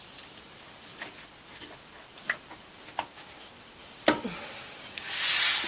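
Hands working at a car's rubber exhaust mount: a few light clicks and taps, one sharp knock about four seconds in, and a short hiss near the end.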